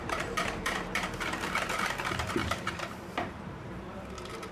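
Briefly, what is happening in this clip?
Wire whisk clicking rapidly against the sides of a plastic mixing bowl while whipped cream is stirred into a quark cheesecake filling.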